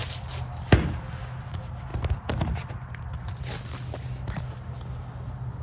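Footsteps crunching through dry fallen leaves and gravel, with handling knocks and one sharp knock about a second in. Under them, a steady low rumble from the 2008 Chevy Silverado's 4.8-litre V8 idling through its exhaust with the muffler deleted.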